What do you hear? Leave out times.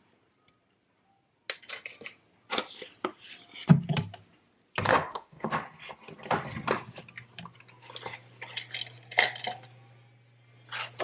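Kitchen clatter of measuring spoons, a baking-powder tin and a baking-soda box being handled and tapped against a glass mixing bowl and the counter: a run of short, irregular clinks and knocks.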